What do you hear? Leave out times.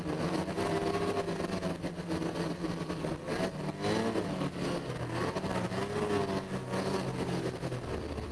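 Ski-Doo Summit snowmobile's two-stroke engine running under way, its pitch rising and falling again and again as the throttle is worked.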